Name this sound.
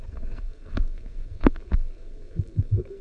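underwater surge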